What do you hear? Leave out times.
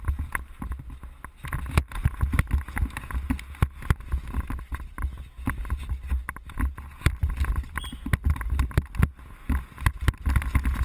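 Wind rushing over an on-board camera's microphone with constant rattling and irregular knocks as a downhill mountain bike runs fast over a rough dirt and rock trail.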